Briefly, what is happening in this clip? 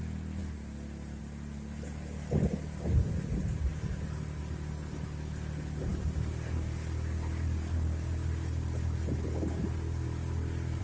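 Small off-road vehicle engine running steadily while driving over rough dirt trail, its pitch shifting a few times as speed changes, with occasional thumps from bumps in the ground.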